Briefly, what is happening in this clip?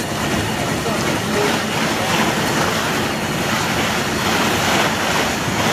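Steady wind and water noise on board a boat under way.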